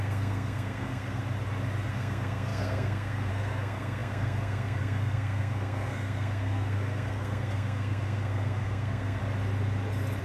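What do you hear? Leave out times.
An engine running steadily at idle, a constant low drone, with people's voices indistinct in the background.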